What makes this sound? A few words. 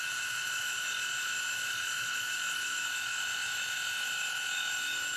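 milling machine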